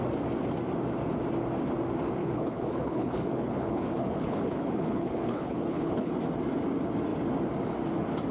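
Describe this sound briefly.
Class 37 diesel locomotive's English Electric V12 engine running steadily with a low, even drone as the train moves along, with faint wheel clicks over the rail joints.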